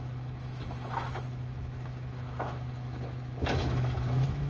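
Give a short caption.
Autocar ACX rear-loader garbage truck idling.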